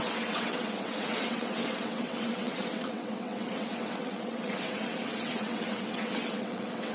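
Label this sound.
handling noise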